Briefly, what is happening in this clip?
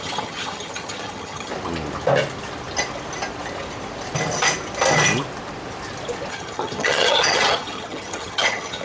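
A ladle scraping and knocking against a metal wok while a thick coconut-milk dish is stirred: about half a dozen short, separate strokes.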